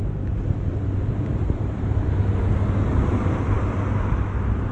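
Street traffic noise with low wind rumble on the microphone; a passing vehicle swells up about halfway through and fades near the end.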